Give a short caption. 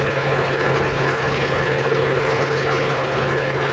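Claas Lexion 770 combine harvester running steadily under load while harvesting maize with a Geringhoff nine-row corn header, a constant engine and machinery hum with a few fixed pitches.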